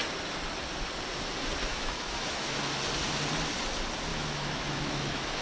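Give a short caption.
Surf and wind rushing steadily.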